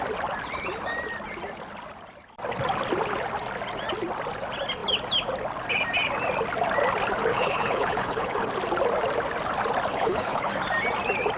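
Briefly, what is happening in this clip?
Rushing river water over shallow rapids, a steady wash of noise.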